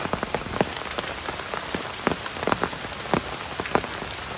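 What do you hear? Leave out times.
Steady rain falling, with many close, separate drop hits landing irregularly over a constant hiss.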